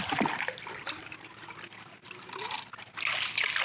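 Water splashing and trickling along a small wooden boat as it is paddled, with a couple of knocks about half a second in; the splashing gets stronger near the end.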